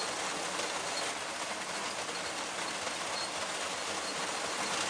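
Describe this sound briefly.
Rotary indented-cylinder seed sorter running, with a steady hiss and rattle of wheat and lentil seed pouring through the turning cylinder and screw auger.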